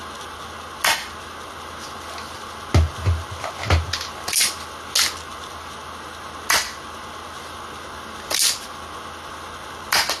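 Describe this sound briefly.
Tokyo Marui SAA.45 gas airsoft revolver firing through a chronograph.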